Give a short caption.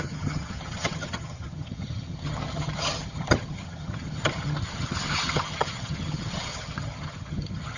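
Steady wind noise on the microphone, with ice-shanty fabric rustling and a few sharp knocks from the shelter's frame as it is pulled up.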